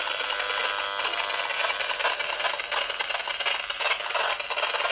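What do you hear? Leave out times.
Handheld EMFields Acousticom 2 RF detector's speaker sounding its audio output: a steady, raspy crackling buzz with clicking. The signals it picks up are strong, with the level LEDs lit near the top of the 0.01–6 V/m scale.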